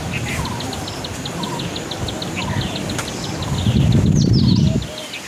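Birds calling with short chirps and whistles over a rapid high ticking of about eight ticks a second that stops about three and a half seconds in. A low rushing noise builds and is loudest about four and a half seconds in.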